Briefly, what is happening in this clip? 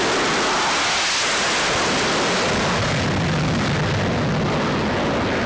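F-35C's Pratt & Whitney F135 turbofan at full power for a carrier catapult launch.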